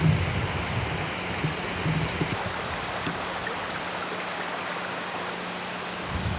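River whitewater rushing steadily over rapids, a constant hiss of moving water; a low rumble beneath it drops away for a few seconds midway and returns.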